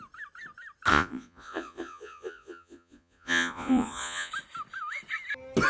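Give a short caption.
A woman laughing in a run of short giggles.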